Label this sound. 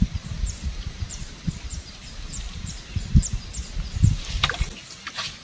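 wind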